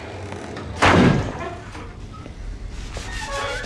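A toilet-stall door slams shut once, about a second in, with a short echo off the tiled room.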